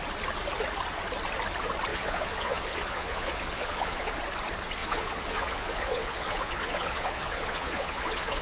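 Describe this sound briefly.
Stream babbling steadily: an even rush of running water flecked with many small splashes and trickles, with no let-up.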